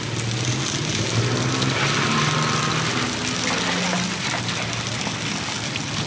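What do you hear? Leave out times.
Chive cakes frying in a shallow pan of hot oil: a steady sizzle with fine crackling.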